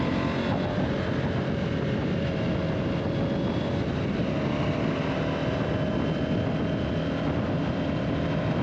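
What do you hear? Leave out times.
KTM 790 Adventure's parallel-twin engine running at road speed under a steady rush of wind noise. Its pitch rises and falls several times as the throttle opens and closes through the bends.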